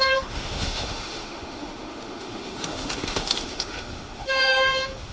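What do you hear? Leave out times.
Wet mountain-bike disc brakes squealing.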